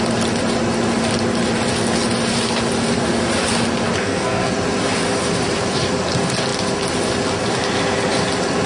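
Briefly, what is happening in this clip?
Bamboo sushi rolling mat handled and pressed by gloved hands.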